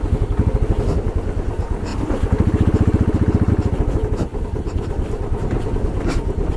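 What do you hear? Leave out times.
Motorcycle engine running steadily at low revs under way, a rapid even train of firing pulses, with air rushing past the microphone.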